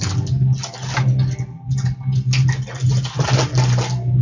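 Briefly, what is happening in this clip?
Hockey card packs being torn open and cards handled: dense, irregular crinkling and rustling of wrappers and card stock, over a steady low hum.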